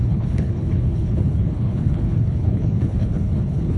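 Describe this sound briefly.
Airliner cabin noise on final approach: a steady low rumble of engines and rushing air.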